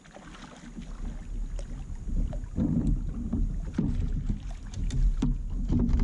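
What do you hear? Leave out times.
Low rumble of wind and water noise on the microphone, with scattered knocks and handling noises against a Hobie kayak's plastic hull as an angler works two rods with fish on.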